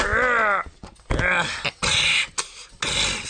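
A voice gives a single rising-and-falling cry, amid clicks and knocks from plush toys and a plastic toy door being handled, followed by hissing vocal noises made with the mouth.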